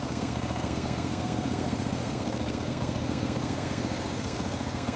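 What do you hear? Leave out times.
Engine of a homemade bandsaw sawmill running steadily at an even speed, not yet under cutting load.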